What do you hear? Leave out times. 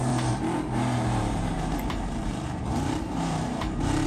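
Truck engines running and revving, loud and continuous, their pitch rising and falling.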